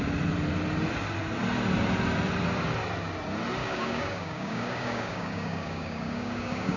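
An off-road vehicle's engine revving up and down as it works through deep mud, with onlookers' voices mixed in.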